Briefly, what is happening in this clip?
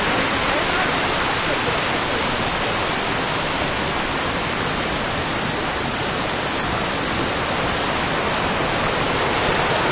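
Steady, even rushing outdoor noise with no distinct events, strongest in the mid-to-high range.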